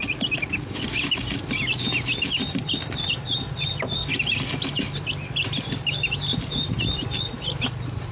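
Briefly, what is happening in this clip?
A brood of newborn Pekin ducklings peeping without a break, with many short, high-pitched peeps overlapping. Scattered light taps sound among the peeps.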